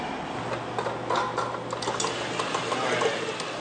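Electric stand mixer kneading dough with a dough hook: a steady low motor hum starting about half a second in, with a few light clicks and taps.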